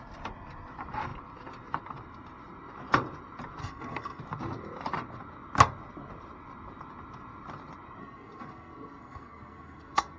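Aluminum vented soffit panel being slid and pushed by hand into its J-channel: light metal clicks and rattles, with a few sharper knocks about three, five and a half and ten seconds in.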